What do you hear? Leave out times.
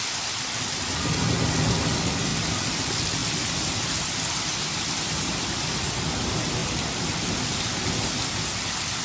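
Steady rain hissing.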